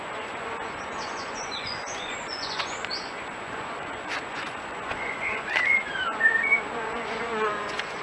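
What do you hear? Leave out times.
Steady background hiss from a trail camera's microphone, with a few faint short chirps.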